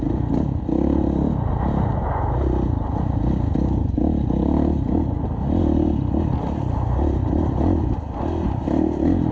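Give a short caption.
Enduro dirt bike engine, heard from the rider's helmet, revving up and backing off continually as it is ridden hard along a rough woods trail, with a few sharp knocks from the bike over the ground.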